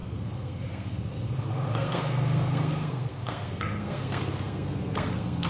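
Table tennis ball clicking back and forth between paddles and table in a rally: about eight sharp clicks roughly half a second apart, starting about two seconds in, over a steady low hum.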